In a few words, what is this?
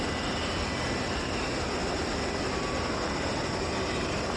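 jet airliner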